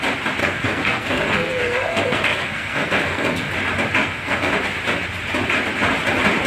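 Close-up eating noises: a dense run of small crackles and clicks as food is chewed and picked apart by hand. A brief wavering tone comes about one and a half seconds in.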